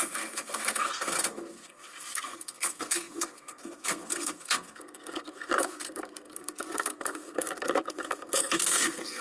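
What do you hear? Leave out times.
Irregular metallic clicks, clinks and rattles as the aluminium gantry and parts of an upright CNC machine are handled.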